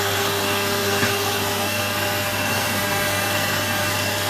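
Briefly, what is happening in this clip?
Dahlih MCV-1450 vertical machining center's 50-taper spindle running steadily at its top speed of 6,000 RPM: a constant hum with a steady whine.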